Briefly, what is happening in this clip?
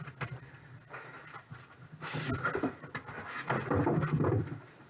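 A cardboard shipping case and the boxes inside being handled: irregular knocks, scrapes and rustles of cardboard.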